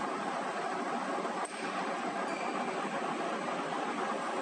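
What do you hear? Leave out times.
Jute and sisal rope ball winder machine running at a constant speed, its rotating winding arms and drive making a steady mechanical hum with a hiss as twisted rope is wound into a ball.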